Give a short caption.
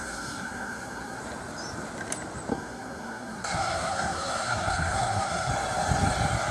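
SER O1 class 0-6-0 steam locomotive No. 65 approaching at walking pace.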